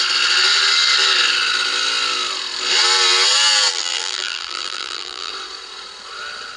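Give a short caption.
Off-road motorcycle engines.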